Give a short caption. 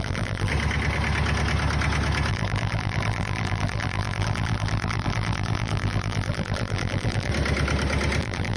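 Small tractor diesel engine idling steadily, with an even, regular firing beat.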